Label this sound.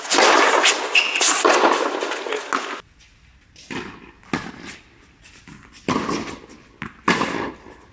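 tennis ball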